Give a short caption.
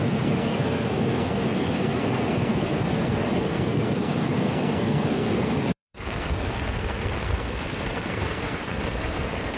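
Heavy rain falling steadily, broken by three brief silent gaps where separate recordings are cut together.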